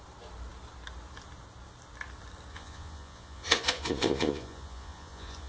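Plastic yogurt cup clicking and knocking against the rim of a plastic blender jar as yogurt is poured in: a quick cluster of sharp taps a little past halfway, with a few faint handling ticks before it.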